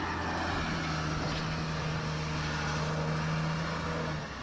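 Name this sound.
bulldozer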